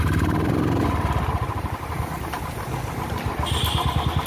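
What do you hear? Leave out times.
Motorcycle engine running.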